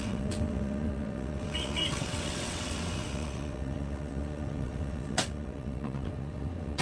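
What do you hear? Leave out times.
Inside the cab of an ÖBB class 1016 (Siemens Taurus) electric locomotive on the move: a low steady rumble of the running gear, with whining tones from the drive that slide slowly down in pitch, and scattered sharp clicks.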